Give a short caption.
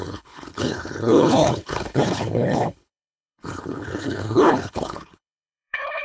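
A dog growling and barking in rough bouts, broken by two short silences.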